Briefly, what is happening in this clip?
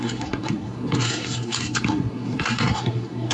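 Hands handling filled bread rolls on a tray: a run of light crackles and clicks.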